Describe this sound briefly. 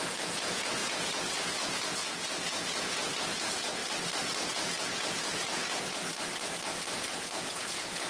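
Pad-O-Matic 360W automatic tray padding line running at speed: a steady, dense clatter of rapid clicks and taps.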